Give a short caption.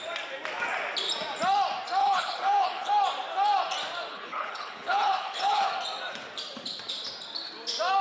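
Basketball game sounds on a hardwood gym floor: the ball bouncing and voices echoing through the hall.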